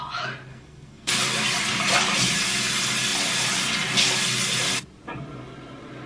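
Water running from a bathroom tap into a sink and splashing as a face is washed, starting about a second in and stopping suddenly about five seconds in. At the very start the tail end of a yawn is heard.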